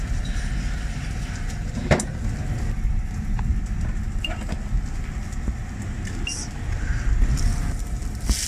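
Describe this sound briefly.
Beef burger patties sizzling on a flat-top griddle.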